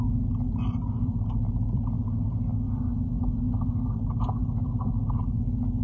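Steady low rumble and hum of a car heard from inside the cabin, with a few faint clicks.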